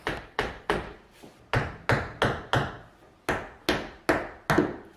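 White rubber mallet tapping repeatedly on a wooden tabletop board, about thirteen sharp taps in quick runs of four or five with short pauses between runs.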